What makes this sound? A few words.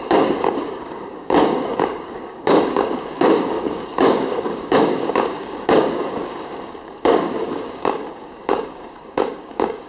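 fireworks cake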